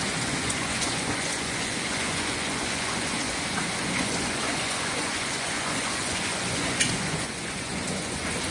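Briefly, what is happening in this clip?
Hail and rain falling together, hitting the street and roofs in a steady dense hiss of many fine ticks.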